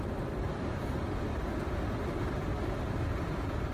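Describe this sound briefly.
Ford Mustang driving at a steady cruise: steady, low engine and road noise that stays even throughout.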